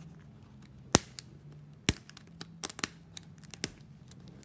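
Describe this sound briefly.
Foil and plastic wrappers being torn and crinkled by hand off a surprise egg and its toy: a few sharp snaps early, a short stretch of crinkling.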